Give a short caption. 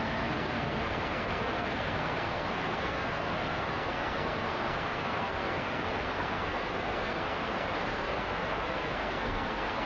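Steady, even rush of a mountain river flowing through the valley.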